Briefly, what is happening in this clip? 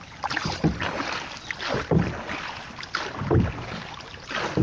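Small boat being paddled through floodwater.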